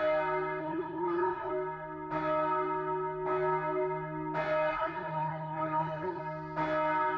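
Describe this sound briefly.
The bells of Würzburg's Neumünster collegiate church ringing together, swinging.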